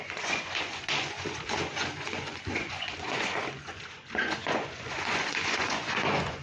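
Cardboard wrapping being torn open and polystyrene foam packing broken and crunched by hand, in irregular bursts of crackling with sharp snaps.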